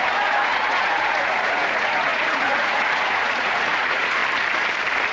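Studio audience applauding steadily, with a few voices calling out under the clapping.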